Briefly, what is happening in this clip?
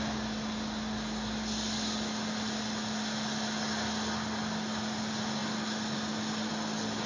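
Hot air rework station blowing on a circuit board to melt the solder of a MOSFET being fitted: a steady rushing hiss over a constant low hum.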